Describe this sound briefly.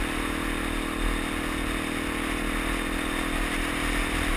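Suzuki DR-Z dual-sport motorcycle's single-cylinder engine running at a steady cruising pace.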